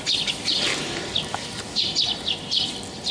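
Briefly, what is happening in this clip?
Small birds chirping in the background: a steady run of short, high, falling chirps, faint throughout.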